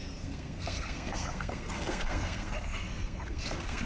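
Close handling noise: light clicks and rustles over a low steady rumble, with one sharp thump about two seconds in, from an angler rebaiting a fishing hook.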